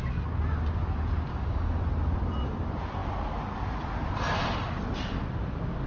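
Large diesel truck engine idling steadily with a low hum amid road traffic. A short, sharp hiss comes about four seconds in.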